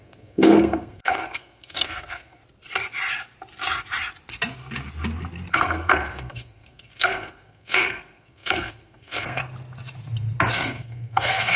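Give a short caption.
Large kitchen knife chopping bell peppers on a wooden cutting board.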